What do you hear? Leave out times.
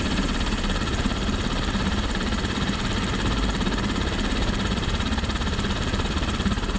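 Military helicopter running at close range: loud, steady rotor and engine noise.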